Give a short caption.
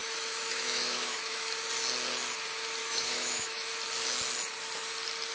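Handheld angle grinder running with an abrasive disc, grinding the steel blade of a cleaver.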